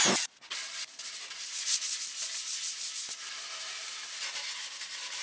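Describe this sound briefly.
A compact router with a quarter-inch roundover bit whines at a steady high pitch as it routes the edges of the wooden box.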